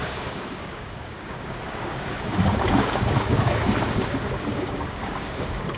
East Pier, Whitby, UK - Gurgling under the slip way ...
Gurgling under the slip way ... East Pier Whitby ... open lavalier mics clipped to sandwich box ... almost flat calm sea ... overcast ...